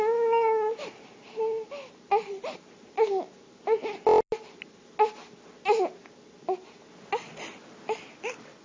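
Newborn baby crying: one long wavering wail, then short broken sobs coming about every half second. A brief loud bump with a split-second dropout comes just before halfway.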